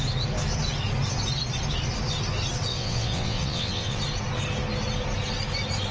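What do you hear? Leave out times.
Many small caged birds chirping and twittering together in a steady chorus, over a constant low hum.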